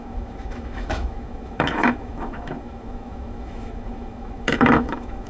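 Felt-tip marker scratching on paper in short strokes as a heading is written. Two short, louder sounds come about three seconds apart, and a faint steady hum runs underneath.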